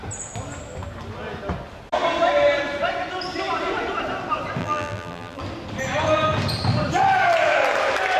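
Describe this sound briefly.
Indoor futsal play in a sports hall: the ball being kicked and bouncing on the wooden floor, short high shoe squeaks, and players shouting to each other, all echoing in the large hall.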